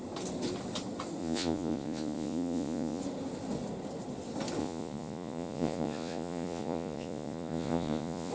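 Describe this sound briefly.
Steady rumble of engine and wheels inside a diesel railcar on the move, with occasional sharp clicks of the wheels over rail joints.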